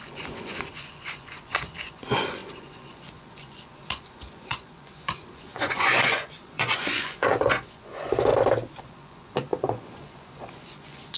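Handling noises from a DJI RS2 gimbal and its tripod grip: scattered sharp clicks and a few short rubbing scrapes of hard plastic and metal as the grip is fitted and the tripod legs are spread.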